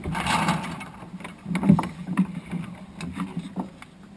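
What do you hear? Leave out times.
Water slapping and sloshing against a small wooden sailing dinghy's hull, with irregular knocks and clunks from the boat and its fittings.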